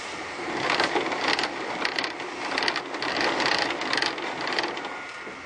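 Chainsaw mill's height-adjustment mechanism being worked to raise the bar on its threaded posts, with the saw not running. It gives a run of rough mechanical clicking and grinding strokes, about three a second, that stops about five seconds in.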